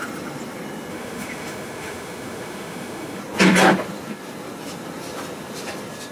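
Two quick knocks close together about three and a half seconds in, the loudest sound here, over a faint steady room tone in a small kitchen.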